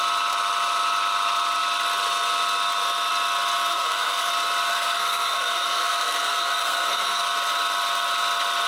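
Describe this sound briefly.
Lathe running steadily with a constant whine from its drive while a toolpost cutter bores out the centre of a spinning glued bamboo disc.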